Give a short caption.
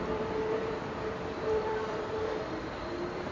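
Keikyu Deto 11/12 electric work cars running slowly over the depot tracks.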